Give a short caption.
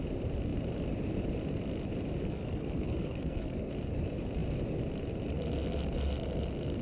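Rumble of a Libre Vmax kite buggy's wide balloon tyres rolling fast over firm beach sand, mixed with wind buffeting the microphone, rising and falling in strength.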